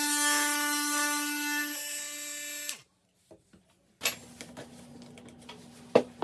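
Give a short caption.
Cordless Milwaukee Fuel oscillating multi-tool with a flat blade plunge-cutting into a softwood block.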